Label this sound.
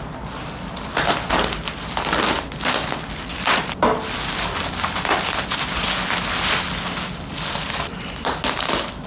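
bubble wrap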